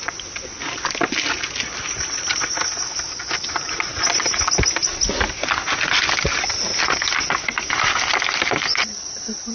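Dry crackling and rustling as a leaf and crumbled breu branco resin are rubbed between the fingers, loudest in a run of sharp crackles towards the end, over a steady high insect chirring that pulses now and then. Both cut off suddenly about a second before the end.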